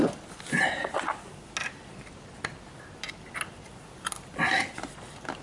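Short, irregular metal clicks and knocks from a motorcycle's rear shock and suspension linkage being worked by hand with a spanner, forcing the shock up into its mount.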